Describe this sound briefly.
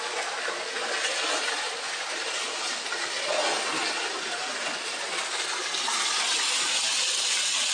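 Steady rush of a waterfall pouring into a pool, with splashing as two polar bears swim and dive in the water.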